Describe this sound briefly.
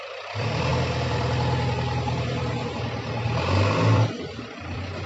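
JCB 3DX backhoe loader's diesel engine working as the machine drives and levels soil with its front loader bucket.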